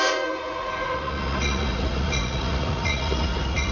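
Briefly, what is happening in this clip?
Diesel locomotive horn sounding the grade-crossing pattern of long, long, short, long over the low drone of the locomotive passing. After the horn, the empty coal hopper cars roll by with a steady rumble.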